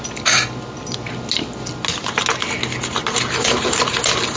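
Small wire whisk beating a thin glaze in a stainless steel bowl: rapid light clicking and scraping of the wires against the metal, starting about two seconds in.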